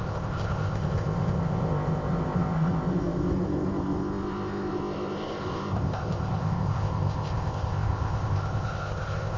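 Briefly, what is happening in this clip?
Mini stock race car's engine, loud from inside the cockpit, running hard and climbing slowly in pitch along each straight.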